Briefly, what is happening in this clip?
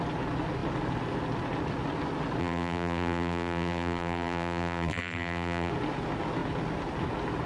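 Metal spoon clinking against a steel wok and dishes.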